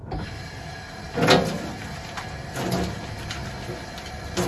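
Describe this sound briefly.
Water running from a kitchen tap into a stainless steel sink while hands are washed under the stream, splashing now and then.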